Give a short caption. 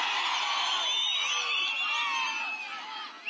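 Rally crowd cheering and whooping, many voices overlapping.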